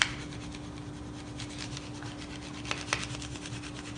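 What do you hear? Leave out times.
Purple wax crayon being scribbled back and forth over a paper plate: a faint, steady scratching, with a few small ticks as the crayon strikes the plate.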